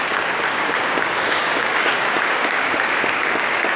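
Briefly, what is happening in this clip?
Applause.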